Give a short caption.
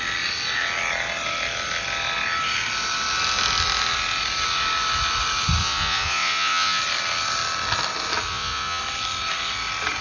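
Premier One electric sheep-shearing clippers running steadily, the cutter buzzing through the wool.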